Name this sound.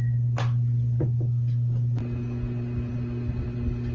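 plastic case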